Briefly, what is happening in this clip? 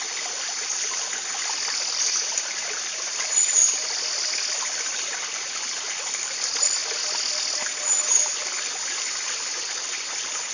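Steady rush of running water.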